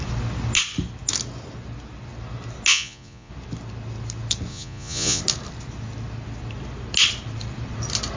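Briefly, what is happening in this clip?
End-cutting nippers snipping through a coil of steel paperclip wire to cut it into jump rings for chainmaille.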